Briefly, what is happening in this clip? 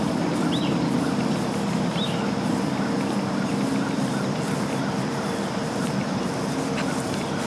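Open-air rural ambience: a steady low hum, like distant traffic or machinery, with a few short bird chirps scattered through it.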